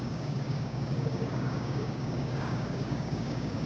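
Steady background noise of a large warehouse store: an even low rumble and hiss with no distinct events.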